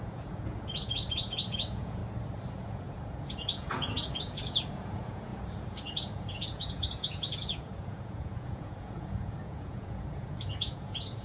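European goldfinch singing in four bursts of rapid high notes, each burst a second or two long, with pauses between them.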